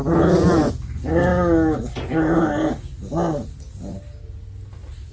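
Three-and-a-half-week-old Alaskan Malamute puppies making small play growls: four short, wavering calls in the first three and a half seconds, each fainter than the one before.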